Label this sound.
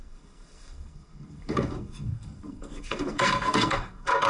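handling noise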